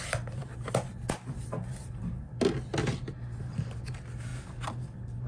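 A few sharp plastic clicks as an ink pad case is closed and set down on the work mat, then softer rustling of card stock being picked up and handled.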